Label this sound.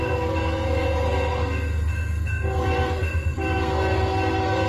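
train horn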